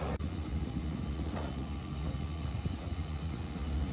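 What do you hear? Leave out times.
Shantui crawler bulldozer's diesel engine running steadily under load as it pushes soil.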